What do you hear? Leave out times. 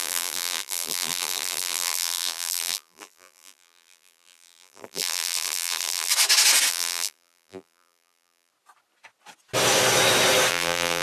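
Pink foam core being hand-sanded with P180 sandpaper: dry scratchy rubbing in quick strokes.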